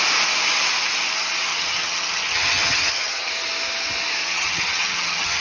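Angle grinder with a flap disc sanding and shaping an oak block: a steady hiss of abrasive on wood over the grinder motor's faint whine.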